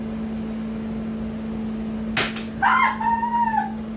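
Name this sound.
salt gun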